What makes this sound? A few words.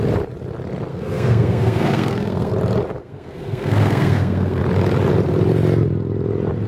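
motorcycle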